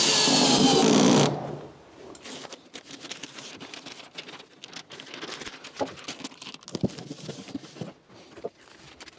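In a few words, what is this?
power drill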